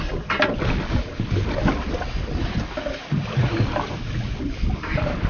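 Wind buffeting the microphone and sea water moving against the hull of a fishing boat, a steady low rumble throughout. A short falling squeal comes right at the start, and a single knock just under half a second in.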